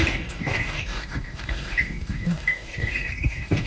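A sudden loud cry at the start, falling in pitch, followed by a thin, steady high tone that comes and goes, with a few soft knocks.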